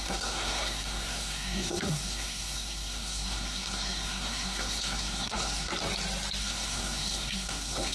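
Potato sticks deep-frying in hot oil with a steady sizzle, as the foaming bubbling dies down near the end of frying. A wire spider strainer clicks and scrapes against the pan a dozen or so times, mostly in the second half, as it stirs and lifts the fries.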